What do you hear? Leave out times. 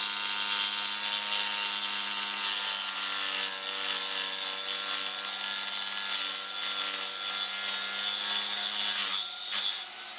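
Handheld electric router slowed by a speed controller, its carbide bit milling a rabbet into a cast-iron machine table. A steady motor whine whose pitch wavers under the cut, over a harsh cutting hiss.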